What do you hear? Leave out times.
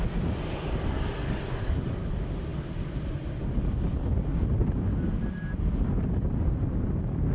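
Twin-engine jet airliner, a Boeing 757, on low final approach.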